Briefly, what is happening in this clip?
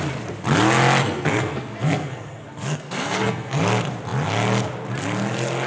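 Mega truck engine revving hard up and down, over and over, loud.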